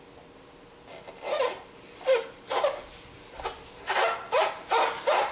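Fingertips rubbing a die-cut paper sticker down onto the hard plastic hull of a vintage Kenner Slave I toy, burnishing it flat. There are about eight short rubbing strokes, starting a little over half a second in and coming faster toward the end.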